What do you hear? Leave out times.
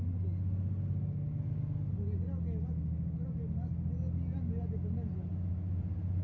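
Articulated bus-rapid-transit bus heard from inside the cabin.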